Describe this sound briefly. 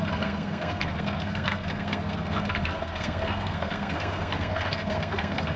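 John Deere 6930's six-cylinder diesel engine running steadily under load while pulling a Unia Mars 4 m cultivator, with constant rattling and clicking of the cultivator's tines and crumbler rollers working through the soil.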